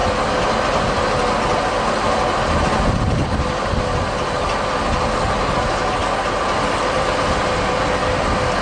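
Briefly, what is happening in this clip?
Tractor driving a forage loader wagon's unloading mechanism as chopped grass silage is discharged onto a heap. The engine and the wagon's beaters and floor chain make a steady mechanical drone with a constant whine.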